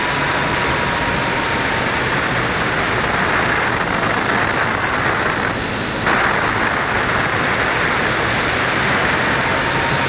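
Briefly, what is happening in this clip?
An FPV model aircraft's motor and propeller running in flight: a loud, steady rushing noise with a faint whine that slowly rises and falls in pitch.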